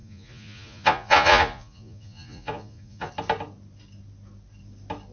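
A mesh strainer knocked and tapped against a ceramic dish while fried, minced caralluma is tipped out of it: a cluster of loud clatters about half a second in, then lighter single taps spaced out over the next few seconds.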